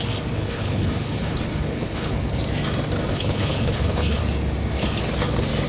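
Baby turtles' claws scrabbling on a plastic tub: a scattered run of light scratches and ticks, with a low hum underneath.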